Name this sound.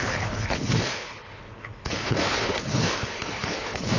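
gunshot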